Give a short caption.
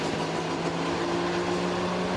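Turbocharged super stock diesel pulling tractor making a full pull under the sled's load.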